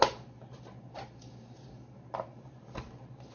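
Hard plastic figure parts and base being handled, giving a few light clicks and taps, the sharpest just after the start and softer ones after.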